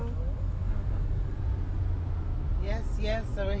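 Steady low rumble of a car driving along a winding road, engine and tyre noise heard from inside the cabin.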